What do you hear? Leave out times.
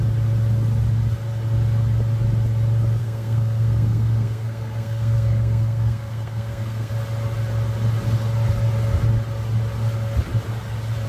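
Suzuki 150 hp outboard motor running steadily at speed while towing, a constant low hum, over the rushing of wake water and wind.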